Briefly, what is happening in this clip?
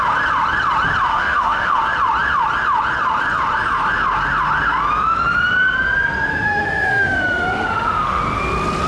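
UK fire engine sirens on an emergency response.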